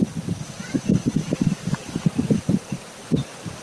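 Camera handling noise, soft irregular low thumps about two or three a second as the hand-held camera is turned, over a faint steady high-pitched insect drone.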